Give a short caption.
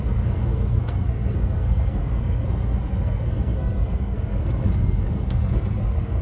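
Steady low rumble of a truck's engine and road noise at highway speed, heard from inside the cab.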